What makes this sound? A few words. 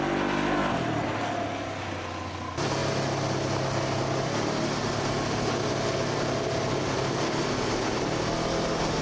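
UTV engine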